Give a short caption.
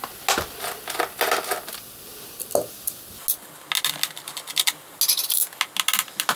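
A run of light clicks, taps and small rattles from a precision screwdriver working screws out of a laptop's plastic bottom case, and small metal screws being dropped into a plastic organizer tray.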